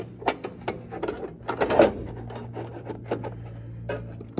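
Irregular clicks, taps and light knocks of an aluminium wing rib and its fuel fittings being handled and pushed into place in the wing root, with the loudest knock about two seconds in.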